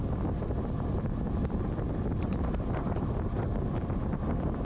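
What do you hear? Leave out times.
Heavy wind noise buffeting the microphone at speed during a fast downhill descent: a steady, loud rush with a deep rumble underneath.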